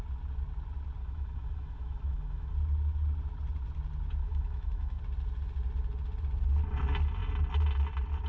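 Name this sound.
ATV engine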